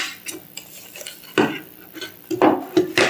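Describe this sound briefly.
Solid wooden parts of a folding table knocking and clattering against each other and against a wooden tabletop as the table is taken apart and its slatted top folded up. About a dozen sharp, irregular knocks.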